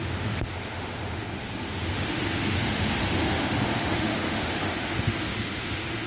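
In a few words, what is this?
car tyres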